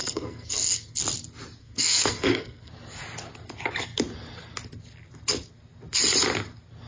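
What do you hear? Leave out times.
Plastic Greninja battle-feature figure being worked.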